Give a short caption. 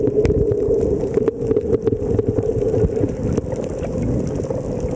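Underwater sound picked up by a camera in its housing: a steady low rumble of water with a constant hum, and scattered faint clicks throughout.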